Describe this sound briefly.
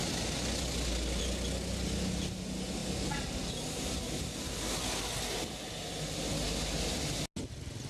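Road vehicles passing.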